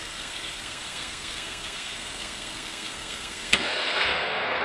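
Steady hiss, then a single sharp rifle shot about three and a half seconds in, followed by a louder crackly hiss with a few sharp clicks.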